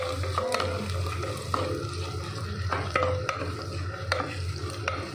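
Sliced onions and green chillies sizzling in hot oil and ghee in a clay pot. A wooden spoon stirs them, scraping and knocking against the pot at irregular moments.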